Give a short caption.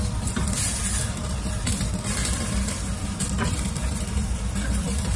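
Shiitake mushrooms, ginger, garlic and spring onion sizzling in hot oil in a stainless steel pot while a ladle stirs and scoops them.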